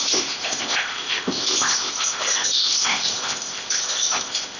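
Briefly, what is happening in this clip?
A beagle and a wire-haired terrier puppy wrestling, with whimpers and yips in irregular short bursts.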